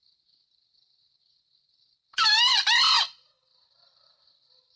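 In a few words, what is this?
junglefowl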